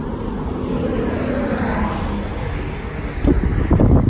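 A passing vehicle on the road with low wind rumble on the microphone, its sound swelling and fading through the middle; near the end, two sharp knocks as the pickup truck's driver door is opened.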